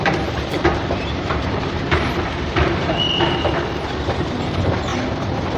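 Escalator running with a steady low rumble, with a few light clicks and knocks and a brief high squeak a little after the middle.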